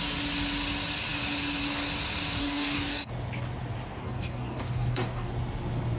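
A steady machine noise, a hiss with a constant hum, cuts off suddenly about three seconds in. A lower steady hum follows, with a few light clicks.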